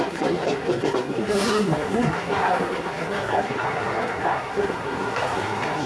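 Spectators' voices and chatter in the grandstand, with a quick run of sharp clicks in the first second.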